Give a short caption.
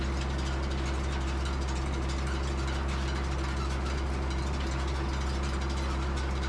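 Farm tractor engine running loudly at a steady, unchanging speed while pulling a hay rake.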